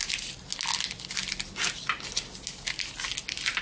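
Packaging crinkling and crackling as it is handled and pulled apart, in a quick run of irregular sharp crackles.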